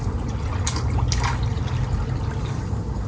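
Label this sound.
waves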